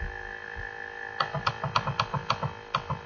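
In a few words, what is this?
mouse click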